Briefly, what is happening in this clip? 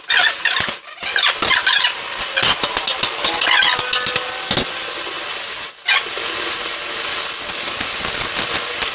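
Stir-frying at a gas stove: a spatula clacking and scraping against the pan in irregular knocks, with patches of sizzling. Birds call in the background.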